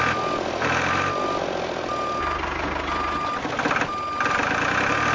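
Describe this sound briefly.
Tractor engine running steadily.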